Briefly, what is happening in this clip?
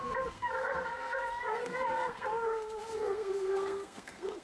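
A pack of hunting hounds baying in thick brush, several voices overlapping, as they give tongue on a scent.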